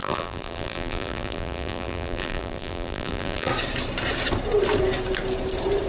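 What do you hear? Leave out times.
Handling of a cardstock paper box: soft rustles and light taps of the card, with a few sharp clicks.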